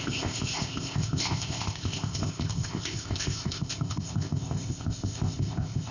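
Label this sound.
whetstone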